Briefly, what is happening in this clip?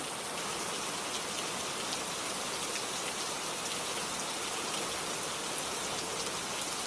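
Steady, even hiss like rain falling, with no distinct events.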